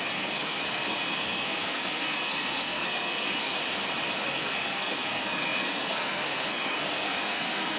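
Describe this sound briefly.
Jet engines of a taxiing Airbus A330-200 at idle thrust: a steady rushing whine with several steady high tones.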